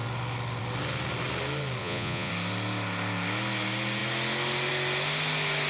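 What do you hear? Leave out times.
Modified pulling tractor's multiple engines running steadily.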